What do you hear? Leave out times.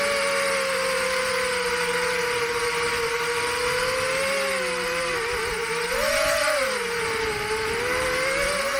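Four-inch FPV quadcopter's 1603 2800KV brushless motors on 4S whining in flight, heard from the camera on the drone.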